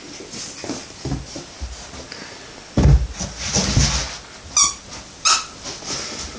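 Ten-week-old kelpie puppy playing with a plush teddy on carpet: scuffling and soft thuds, the loudest thump about two and a half seconds in. Then two short high squeaks come under a second apart, about four and a half seconds in.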